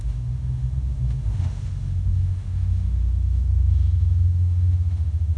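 Steady low rumble, growing louder about two and a half seconds in.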